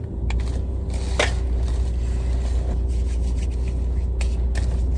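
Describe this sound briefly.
Plastic takeout bag rustling and crinkling as food is unpacked, with a few small sharp clicks early on, over a steady low hum.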